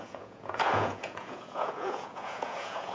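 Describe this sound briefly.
Paperboard cartridge box being opened by hand and a plastic tray of cartridges slid out of it: rustling and scraping of cardboard with several short sharp clicks and scuffs.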